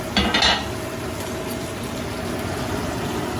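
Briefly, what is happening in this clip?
Butter sauce bubbling and sizzling in a cast-iron skillet on a gas burner, steady throughout.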